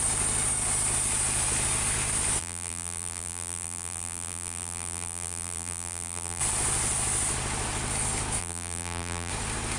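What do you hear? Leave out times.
Engine of a portable band sawmill running steadily.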